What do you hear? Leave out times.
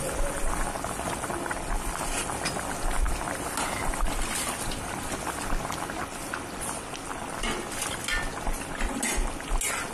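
Masala fish curry bubbling and sizzling in a steel pan, with a spoon stirring it and clicking and scraping against the pan now and then.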